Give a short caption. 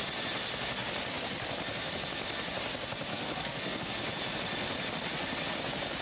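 CH-47 Chinook tandem-rotor helicopter running close by, a loud, steady rotor beat with a constant thin high whine over it.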